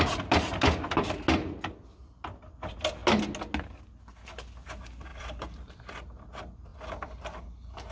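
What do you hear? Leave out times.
Clicks and knocks of a 10 mm socket tool working the screws out of a Jeep Wrangler JK's plastic inner front fender.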